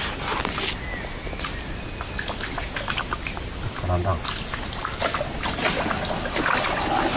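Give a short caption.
Steady high-pitched drone of forest insects, with faint scattered knocks and splashes from a wooden canoe being paddled.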